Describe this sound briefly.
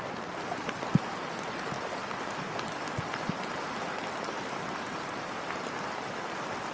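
Steady rain falling on a lake's surface.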